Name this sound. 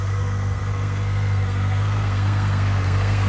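motorcycle engine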